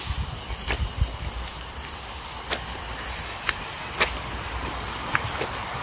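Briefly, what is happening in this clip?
Bagged comic books rustling and clicking in their plastic sleeves as a stack is leafed through by hand.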